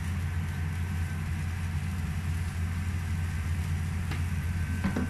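Steady low rumble of a gas stove burner running on high under a pan of broth, with a faint steady high whine. A couple of light clicks come near the end.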